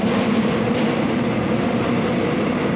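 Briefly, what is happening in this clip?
Seoul Subway Line 6 train running, heard from inside the passenger car: a steady rumble with a low hum.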